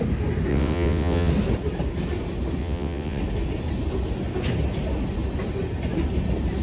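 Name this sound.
freight train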